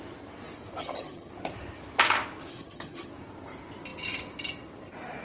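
Scattered clicks and clinks of ceiling-fan parts and screws being handled and fitted together by hand, the loudest about two seconds in.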